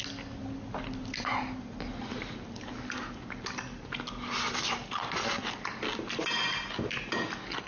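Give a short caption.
Close-miked biting and chewing of a chicken leg held in the hands: many short mouth smacks and clicks.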